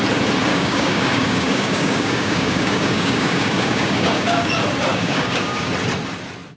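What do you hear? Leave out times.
Freight train of empty Fals hopper wagons rolling past at speed: a steady, loud rumble of wheels on the rails.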